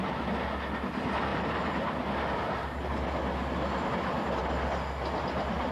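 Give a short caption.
Metra diesel commuter train of bilevel gallery cars rolling past, its wheels clattering over rail joints in a repeating clickety-clack.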